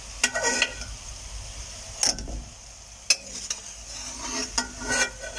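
Fried badusha being dropped into hot sugar syrup in a steel pot, with a steel ladle clinking against the pot several times over a faint steady sizzle.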